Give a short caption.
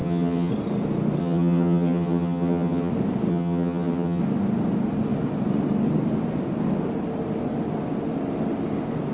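Heavy city road traffic: vehicle engines running under a steady drone.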